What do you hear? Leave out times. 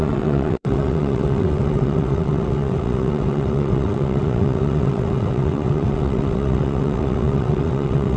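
Jet airliner cabin noise heard at a window seat over the wing: the steady rush of the engines and airflow.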